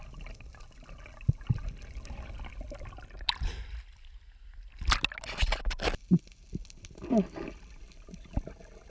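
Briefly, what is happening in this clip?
Water gurgling and sloshing around a camera held underwater, in irregular bursts with a low rumble and scattered clicks and knocks.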